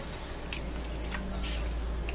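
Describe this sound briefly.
Marinated chicken pieces being stirred in a wok with a silicone spatula: faint, with scattered light clicks over a low steady hum.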